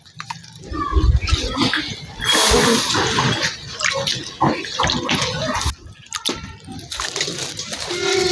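Water splashing and sloshing as a polythene bag of young catfish is emptied and hands work in the shallow pond water, with the loudest splash about two seconds in.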